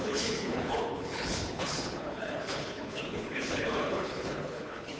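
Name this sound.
boxing bell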